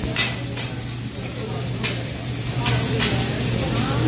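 Food sizzling on a hot teppanyaki griddle, with a few sharp metal clicks over a steady low hum.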